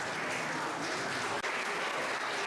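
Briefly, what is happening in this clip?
A large audience applauding steadily without a break.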